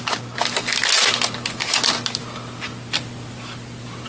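Foil booster-pack wrapper crinkling and being torn open by hand, with the loudest rip about a second in, then a few light crackles and clicks that thin out.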